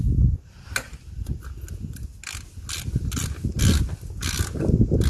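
Half-inch drive ratchet clicking in short bursts about twice a second as it is swung back and forth, running a screw plug tight.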